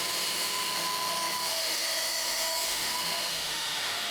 Soundscapes > Urban
A circular saw on a building site, recorded from a second story window via Zoom H2n. The saw runs in short bursts, cutting up concrete, a small cement mixer runs in the background. The cutting stops occasionally, before continuing.